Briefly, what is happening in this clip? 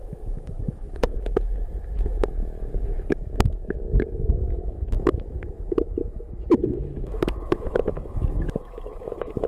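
Muffled underwater rumble picked up by a camera in a waterproof housing, with many short, sharp clicks and knocks scattered through it.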